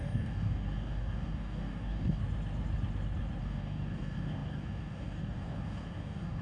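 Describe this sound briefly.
Class 220 Voyager diesel multiple unit's underfloor diesel engines running at the platform with a steady low hum.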